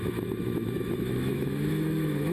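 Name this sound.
drone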